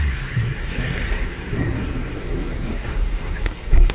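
Muffled low rumble of water around a GoPro in its underwater housing, with one sharp thump just before the end.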